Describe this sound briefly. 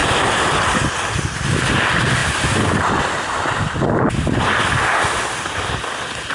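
Skis sliding and scraping over the snow of a groomed slope through a series of turns.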